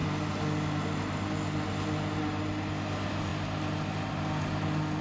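Tractor engine running steadily under load, powering a New Holland FP230 pull-type forage harvester as it picks up and chops windrowed hay.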